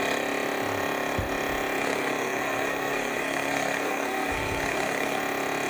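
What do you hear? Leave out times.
End mill in a homemade milling head, driven straight off an electric motor's shaft, cutting brass as the work is fed across.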